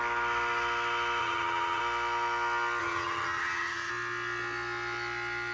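1989 Carrier TECH2000 heat pump (38YG) as defrost is forced: a sudden, high, many-toned whistling rush of refrigerant, typical of the reversing valve shifting and pressures equalizing. It is loudest at the start and thins out after about three seconds, over a steady low hum.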